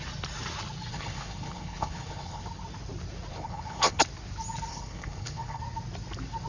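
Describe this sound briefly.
A bird calls one short note over and over at an even pace, over a steady low rumble.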